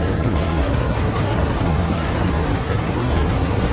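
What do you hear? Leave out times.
Piper Pawnee towplane's piston engine running steadily under tow power, with heavy wind noise, an even, unchanging drone.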